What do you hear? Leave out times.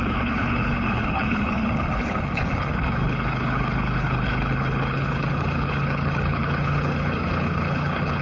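Vehicle engine running steadily under onboard-camera wind and road noise. Its drone shifts up and down in pitch several times as the speed changes, and tyres hiss on the wet road.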